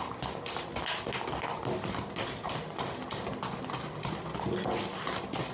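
Hands mixing granular shampoo-bar base in a plastic tub, with irregular light clicks and knocks of fingers and granules against the plastic and one louder knock about four and a half seconds in.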